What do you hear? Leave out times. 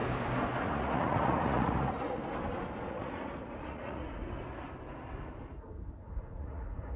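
A-10's GAU-8 Avenger 30 mm rotary cannon firing.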